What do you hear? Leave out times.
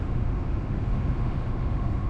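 DAF XF truck's diesel engine and road noise at a steady cruise: a constant low rumble with a faint steady whine over it.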